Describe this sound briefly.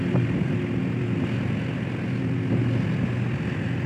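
Steady machinery drone of cargo-port equipment (container crane and ship machinery).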